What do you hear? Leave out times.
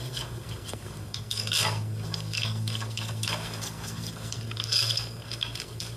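Light metal clicks and clinks of small Allen screws and steel pump parts being handled and set into the transfer pump's air-motor plate, many short irregular taps.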